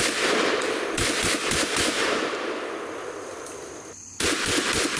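Beretta 1301 Tactical 12-gauge semi-automatic shotgun fired in rapid succession. A single shot is followed by a quick string of four about a quarter second apart, then after a pause another quick string of five. Each shot trails off in echo.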